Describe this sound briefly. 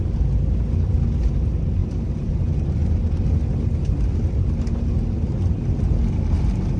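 Cabin noise of an Airbus A319 on takeoff: its jet engines at takeoff thrust over the rumble of the wheels on the runway.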